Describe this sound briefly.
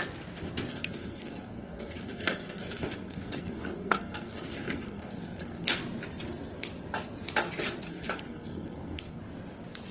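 Wood fire of dry branches burning in a metal drum, crackling with irregular sharp pops and snaps.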